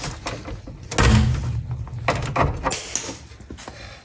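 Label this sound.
ratchet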